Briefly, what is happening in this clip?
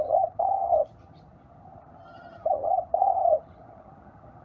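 Spotted dove cooing.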